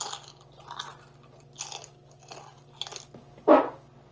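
Mouth-close chewing of Cape Cod 40% less fat kettle-cooked potato chips, about five crisp crunches less than a second apart. Near the end comes one short, loud sound from the eater's voice.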